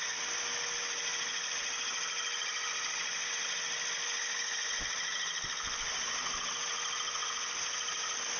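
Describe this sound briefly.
Corded electric drill running a diamond-coated hole saw through aquarium glass under a stream of hose water, a steady whine and grinding that holds unchanged as the bit works through the glass.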